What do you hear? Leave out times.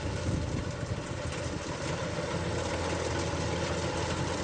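Kubota DC-105X combine harvester running steadily while harvesting rice.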